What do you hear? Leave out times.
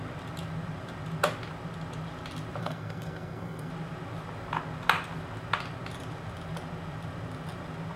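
Irregular clicks and taps of plastic and metal as a Dell Inspiron 1100 laptop's hard drive bay is opened and the drive is slid out.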